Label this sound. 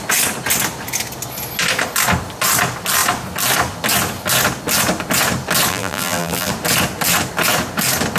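ratchet wrench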